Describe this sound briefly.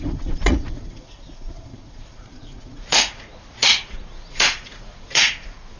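Gloved hands slapping a ball of minced lamb back and forth to press it firm for lula kebab.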